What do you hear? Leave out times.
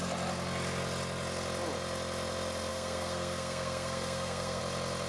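1997 Mitsubishi Eclipse engine idling steadily, heard from under the car at the exhaust's freshly repaired flex pipe joint. The owner finds little sign of an exhaust leak there.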